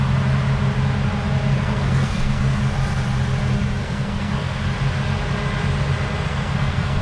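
Claas Lexion 8900 combine harvesters working in a grain field: a steady, deep engine drone under load, with a noisy rush of machinery over it.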